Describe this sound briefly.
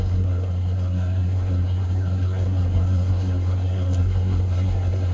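Boat's inboard V8 engine idling steadily on the trailer with water and pink antifreeze splashing out of its exhaust as it draws antifreeze through the cooling system for winterization.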